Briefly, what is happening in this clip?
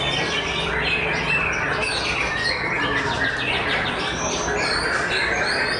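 White-rumped shama singing in a cage, a loud, rapid run of varied whistles and chattering phrases, overlapping with the songs of other caged contest birds.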